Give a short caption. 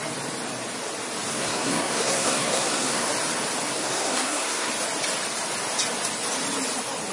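Seawater surging in and rushing across the floor of a rock cave.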